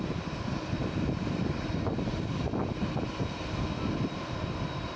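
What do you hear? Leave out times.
Boeing 767 freighter's twin jet engines running at taxi idle: a steady whine made of several held tones.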